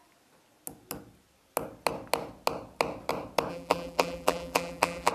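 A hammer driving a nail into a cement-plastered wall: two light taps, then a steady run of about a dozen sharp blows, three to four a second. The nail is going into the wall with difficulty.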